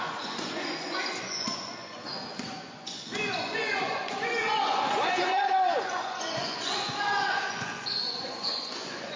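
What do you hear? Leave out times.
Basketball game in an echoing gym: voices calling out over a ball bouncing on the hardwood court, with short knocks throughout.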